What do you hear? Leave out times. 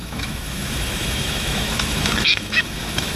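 A flock of gulls calling over and over while mobbing a pile of popcorn.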